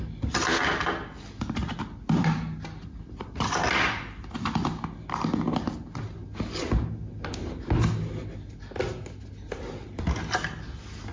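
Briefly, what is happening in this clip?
A cardboard product box being handled on a wooden desk: repeated thunks as it is set down and turned over, with its plastic shrink-wrap crinkling and tearing.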